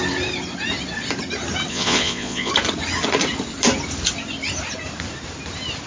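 Hand pop-rivet gun setting rivets through the rims of two plastic paint buckets: a few sharp clicks and snaps, the loudest a little under four seconds in.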